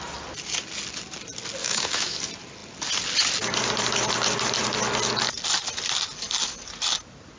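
Handheld sesame grinder grinding toasted sesame seeds: a dense crackling crunch that starts about two and a half seconds in and stops about six and a half seconds in. Before it come a few faint scrapes of a spatula mixing dough in a glass bowl.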